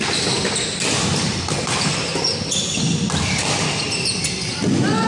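Badminton rally: sharp racket strikes on a shuttlecock, roughly one a second, with shoes squeaking and feet moving on the court floor. A voice calls out near the end.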